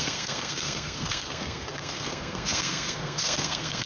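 Footsteps on wet mud and slushy snow, a few irregular steps, over a faint steady low hum.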